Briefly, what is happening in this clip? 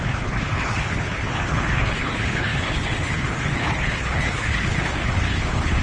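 A small wooden boat's stern-mounted motor running steadily, a constant low rumble.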